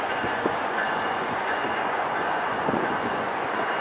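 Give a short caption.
Knoxville Locomotive Works SE15B diesel switcher locomotive idling steadily, with a faint high whine over its running noise and a few light clicks.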